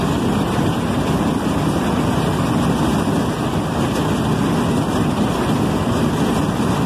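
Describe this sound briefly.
John Deere 1170 combine harvester running steadily in place, its diesel engine driving the header with the reel and auger turning.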